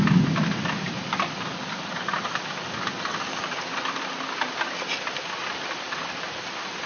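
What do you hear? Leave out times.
Thunderstorm: steady rain falling throughout.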